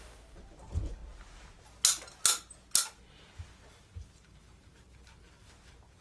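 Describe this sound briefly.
Irregular sharp clicks and clinks from objects being handled on a work surface. Among them are two groups of three quick strokes and a few single loud knocks.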